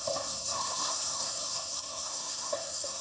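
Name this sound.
frying food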